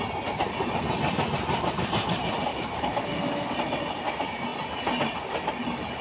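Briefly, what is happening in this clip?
Indian Railways express train of LHB coaches, hauled by a WAP-7 electric locomotive, passing close by at speed, its wheels clattering steadily over the rails as the coaches rush past.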